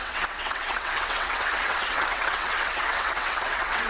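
Audience applauding: many hands clapping in a steady, even spatter.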